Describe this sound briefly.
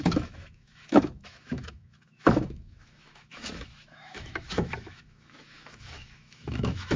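Short cut log rounds being set down and stacked on the wooden slats of a wooden crate.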